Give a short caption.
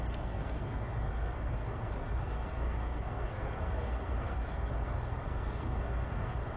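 A pneumatic brad nailer fires into pallet wood.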